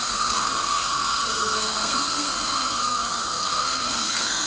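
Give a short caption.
Dental handpiece with a fine bur running steadily, a whine over a hiss that wavers slightly in pitch, as excess composite is trimmed away from around tooth-bonded Invisalign attachments.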